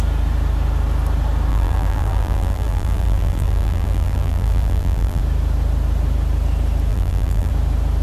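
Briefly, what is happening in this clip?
Steady low rumble of a car's interior while riding in it, engine and road noise.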